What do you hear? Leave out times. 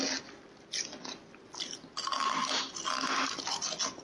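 Carbonated ice being bitten and chewed close to the mic.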